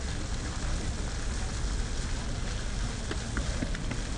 Malbork, Poland, at the fountain
13 August 2014